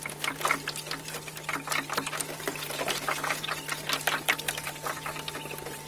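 Dense, irregular light clicking and tapping, several clicks a second, over a faint steady hum.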